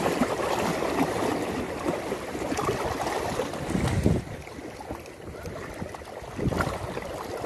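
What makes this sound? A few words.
waves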